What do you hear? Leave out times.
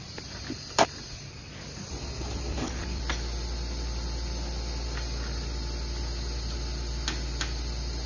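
Pneumatic rivet puller setting pulled rivets along the aluminium flap's leading edge: a few sharp snaps at irregular intervals.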